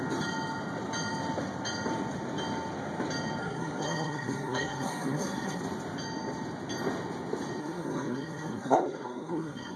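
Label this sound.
locomotive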